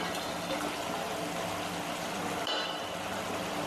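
Fish curry bubbling in a pan with a steady hiss as fried stinging catfish are slid in from a steel plate: a clatter at the start and a sharp metal clink about two and a half seconds in.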